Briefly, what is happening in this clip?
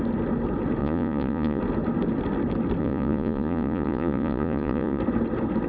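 Steady wind rushing over the microphone of a camera mounted on a road bike riding at about 30–37 km/h, mixed with tyre and road noise.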